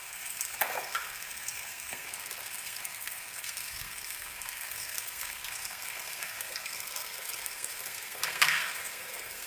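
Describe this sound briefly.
Kitchen faucet running into a stainless-steel sink while lettuce is rinsed by hand in a plastic basket: a steady splashing hiss of water, with three brief louder splashes spread through.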